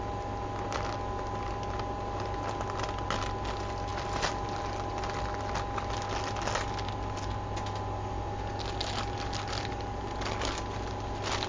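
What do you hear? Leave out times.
Plastic grow bag crinkling and rustling, with scattered crackling clicks, as a cluster of pioppino mushrooms is handled and pulled free of its block; a steady machine hum runs underneath.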